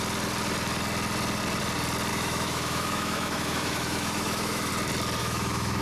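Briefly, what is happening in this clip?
Chinese clone of the Honda 200cc single-cylinder four-stroke engine running steadily at one speed, working with no issues.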